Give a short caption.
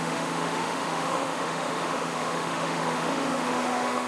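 Small engine running steadily.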